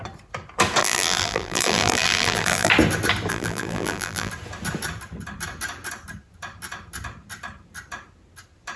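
Rock-Ola 'Official Sweepstakes' 1930s trade stimulator being played: the mechanism sets off with a loud metallic clatter for about two seconds, then the horse wheel and its roulette ball spin with clicking that slows, fades and thins out until it stops near the end as the wheel winds down.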